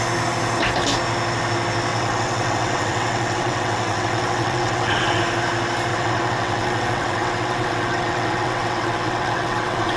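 Hardinge DSMA automatic turret lathe running steadily, its motor and spindle making a continuous hum with several steady tones. Two sharp knocks come about a second in.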